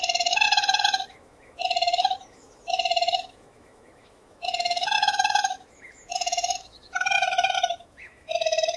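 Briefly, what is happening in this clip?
Raccoon calling.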